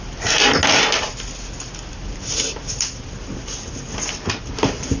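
Sheet of 80 g/m² printer paper rustling as it is folded and pressed, with a brief burst of rustling about a second in and a few small sharp clicks later, the clearest about three seconds in.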